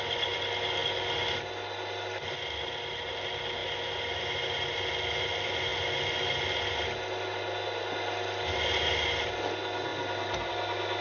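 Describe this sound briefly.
Bench milling machine running with a steady whine while a 6.8 mm drill bores the tap-drill hole for an M8 thread into a shaft.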